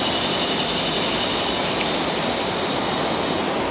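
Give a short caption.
Steady rushing background noise, even across low and high pitches.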